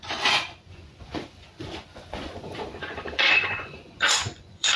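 Kitchenware being handled on a stone countertop: a ceramic plate and small glass bowls set down and moved, giving a string of short knocks and clinks. One clink rings briefly about three and a half seconds in, and the loudest knocks come near the end.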